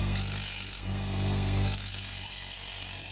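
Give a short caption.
An electric grinder motor hums steadily as it drives a diamond cup wheel.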